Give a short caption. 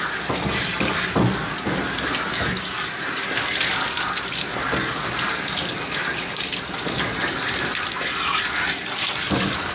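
Pistol-grip bath sprayer on a coiled hose spraying water steadily onto a wet dog's coat in a grooming tub: a continuous hiss of running water.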